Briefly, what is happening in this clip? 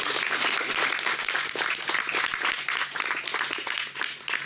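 A small audience applauding.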